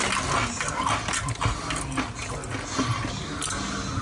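Mouth chewing kettle-cooked potato chips: irregular crunches, thicker in the first second or so and thinning out toward the end.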